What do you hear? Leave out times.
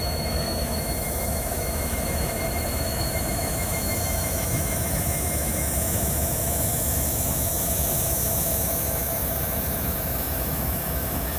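Norfolk Southern double-stack intermodal train rolling past, its wheels squealing in a steady high tone over the rumble of the cars.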